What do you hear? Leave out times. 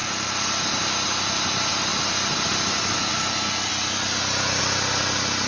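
Electric drill running steadily at high speed, driving a homemade generator built from a fan motor at about 2000 rpm, with a steady whine over the motor noise.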